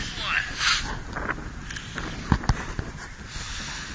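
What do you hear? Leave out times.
Indistinct voices, faint and brief, over wind noise on the microphone.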